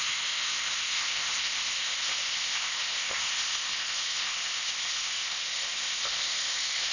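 Chicken cutlets searing in hot olive oil in a stainless steel pan: a steady, even sizzle. A couple of faint clicks from metal tongs shifting the pieces come partway through.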